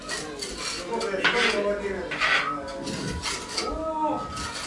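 Masonry work on a brick stove: a trowel and bricks scraping and clinking against clay mortar in irregular strokes, with the two loudest scrapes about one and a half and two and a half seconds in.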